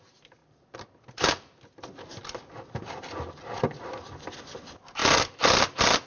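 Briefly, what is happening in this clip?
Cordless ratchet with a 10 mm socket run in short whirring bursts as it loosens the intake hose clamp and a bolt.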